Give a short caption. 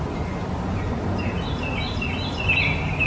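A bird chirping in the background: short, high, down-sweeping notes repeated in several quick runs, over a steady low hum.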